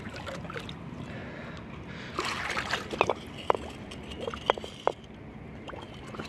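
Shallow pond water sloshing as a hand works a glass jar into the muddy bottom to scoop up dirt. There is a splashy stretch about two and a half seconds in, then a few short bubbling plops over the next two seconds.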